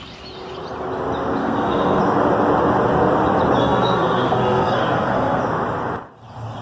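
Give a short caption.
Small birds chirping and calling outdoors over a steady rushing background noise.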